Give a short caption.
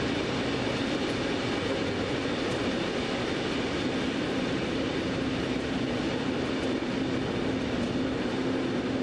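Nohab diesel locomotive heard from inside its cab while hauling a heavy clinker train: a steady engine drone mixed with the running noise of the wheels on the track.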